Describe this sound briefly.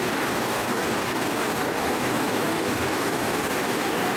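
Steady rush of a river waterfall and rapids, an even wash of water noise.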